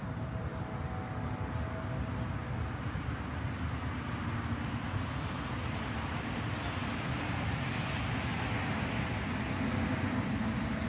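Distant road traffic: a steady low rumble, with one vehicle passing that swells up and fades away about seven to ten seconds in.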